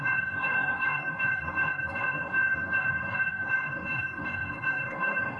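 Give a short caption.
An approaching freight train's diesel locomotives grow louder.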